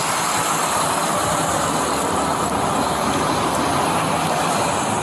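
Steady highway traffic noise heard through a police body camera's microphone on the roadside, with no single loud event.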